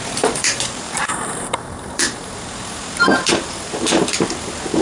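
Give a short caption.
Irregular sharp clicks and snips of hand pliers cutting and stripping the old lead wires of an electric fan motor, about a dozen in all.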